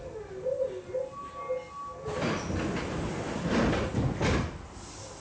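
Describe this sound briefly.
Inside a stopped Tokyu 8500 series commuter car.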